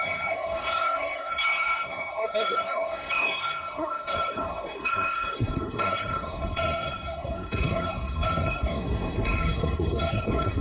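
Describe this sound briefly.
Replica steam locomotive Jupiter's bell rung over and over as the engine moves off, its steady ringing tones pulsing with each swing.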